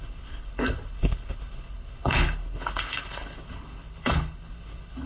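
Workbench handling noise: four short knocks as things are set down on a wooden stand, the loudest about two seconds in, followed by a brief rustle of paper sheets.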